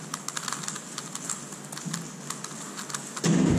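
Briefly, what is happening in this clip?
Megaminx being turned by hand in a speed solve: rapid, irregular clicking and clacking of its plastic faces.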